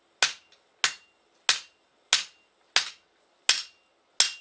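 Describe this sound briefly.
Hand hammer striking a red-hot steel blade blank on an anvil during forging.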